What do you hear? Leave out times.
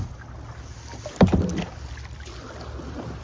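Kayak paddling: a few splashing strokes of the paddle in the water.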